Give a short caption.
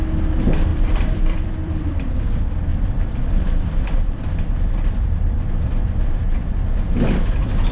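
Alexander Dennis Enviro400 double-decker bus under way, heard from on board: a steady engine and road drone with a deep rumble.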